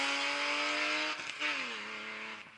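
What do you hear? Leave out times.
BMW E36 328i's cammed straight-six with a 3-inch single exhaust and Magnaflow muffler, idling steadily with a few clicks and knocks.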